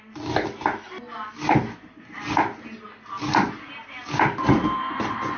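Chef's knife chopping a raw onion on a wooden cutting board, one sharp knock a little under a second apart. About four and a half seconds in, a steady tone with quick light ticks comes in under the chopping.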